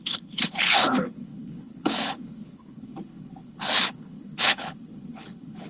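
Several short, scattered rustling and hissing noises, the kind made by handling paper or breathing close to a headset microphone, over a faint steady low hum on a video-call line.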